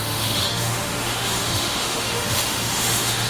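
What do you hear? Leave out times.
Outdoor ambience with birds calling.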